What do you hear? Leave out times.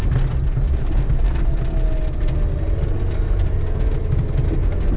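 Small Japanese 4x4 driving along a dirt and gravel track: a steady low rumble of engine and tyres, with scattered sharp clicks of stones and bumps.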